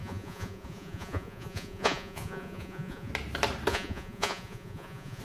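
Protective cover sheet of a diamond painting canvas crinkling as it is peeled back off the adhesive and smoothed by hand: a handful of short, sharp crackles, bunched together about three and a half seconds in.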